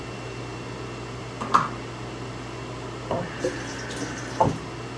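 A little water poured into a pan of marinated beef steak, with a few short knocks over a steady low hum.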